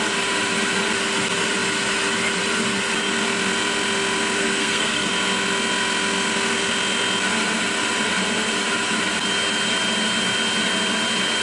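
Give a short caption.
Desktop CNC spindle running steadily with a high whine while a 1/8-inch single-flute end mill cuts wood on an adaptive roughing toolpath.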